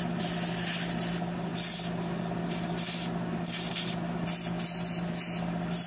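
Aerosol spray lubricant hissing from a can through a straw nozzle in a series of short bursts, aimed onto a snowblower control lever's spring and pivot points.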